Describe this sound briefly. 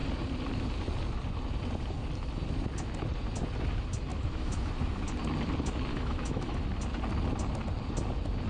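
Mountain bike rolling fast over a rough dirt and stone track, picked up by a camera mounted on the handlebars: a steady low rumble of tyres and wind, with frequent sharp clicks and rattles as the bike jolts over the stones.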